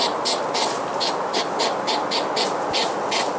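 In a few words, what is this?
insect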